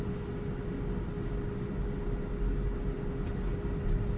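Low rumble and a steady hum inside a Tesla electric car's cabin as it pulls away from a stop, growing a little louder near the end.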